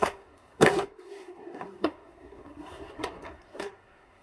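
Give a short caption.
A screwdriver prying and knocking at the sheet-metal motor bracket of a scrap dishwasher to break the pump motor loose: a series of sharp metal knocks and clicks.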